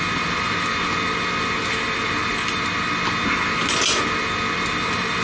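Small clicks and knocks as 3D-printed plastic parts and their removable build plate are handled, over a steady background hum: one sharp click about four seconds in and a couple of knocks near the end as the plate is set down on the desk.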